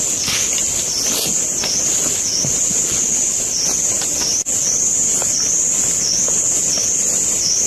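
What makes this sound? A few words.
insect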